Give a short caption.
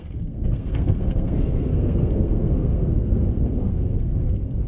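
Mountain bike descending fast on dry, sandy, rutted dirt: wind buffeting the camera's microphone and tyres rumbling over the trail, with scattered clicks and rattles from the bike.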